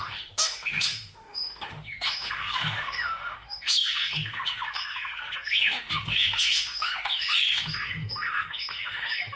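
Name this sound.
budgie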